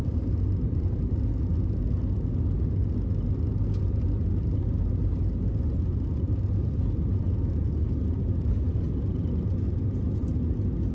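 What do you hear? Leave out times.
Aircraft engines at takeoff power, heard from inside the passenger cabin.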